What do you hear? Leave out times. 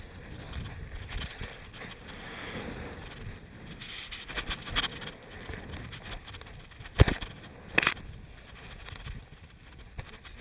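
Wind rushing over a body-mounted action camera's microphone on a paraglider pilot in a fast, twisted descent. Irregular sharp knocks, scrapes and rustles of harness, lines and canopy fabric break through the wind.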